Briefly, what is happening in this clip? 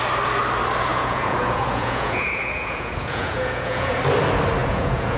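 Ice hockey play in a rink: several thuds and knocks of sticks, puck and boards over a steady din.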